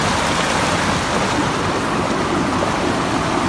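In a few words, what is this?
noise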